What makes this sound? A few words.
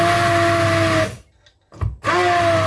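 immersion blender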